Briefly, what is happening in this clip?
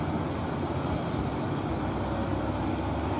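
A wooden fishing boat's engine running steadily as the boat comes in through the surf, over the continuous wash of breaking waves.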